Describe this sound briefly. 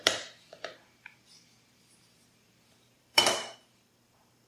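A bowl and a wooden spoon knocking against a metal pressure-cooker pot.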